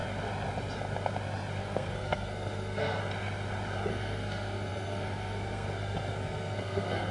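Steady low electrical hum and hiss, with a few faint, short knocks scattered through it.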